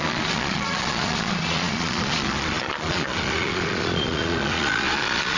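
Street traffic: a motor vehicle's engine running steadily close by, with a couple of sharp knocks about three seconds in.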